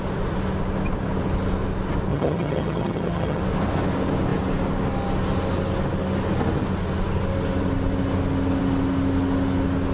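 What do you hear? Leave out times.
Diesel engines of a crawler excavator and articulated dump trucks running at work: a steady deep engine drone.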